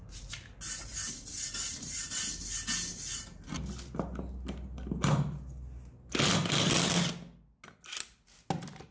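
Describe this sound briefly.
Workshop tool sounds: metal clanks and knocks from tools and parts, with short runs of a cordless impact wrench on the rear sprocket nuts.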